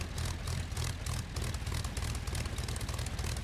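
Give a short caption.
Rolls-Royce Griffon 58 V12 aero engine running steadily on a trailer test stand, its propeller turning, with a deep hum and a fast, even beat of exhaust pulses.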